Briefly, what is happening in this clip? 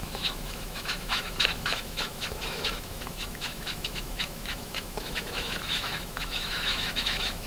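A stir stick scraping round the inside of a paper cup, mixing carpenter's wood filler thinned with water into a paint-on paste.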